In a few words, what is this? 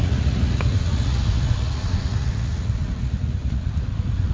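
motorcycle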